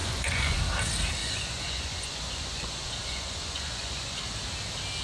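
Wood fire burning in a metal fire pit, with two sharp pops about half a second and a second in. Faint insects chirp steadily behind it.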